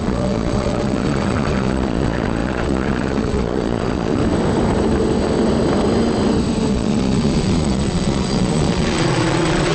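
FPV drone's electric motors and propellers whirring, heard close up from the onboard camera, their pitch shifting up and down with the throttle, over a steady thin high whine and a rush of air.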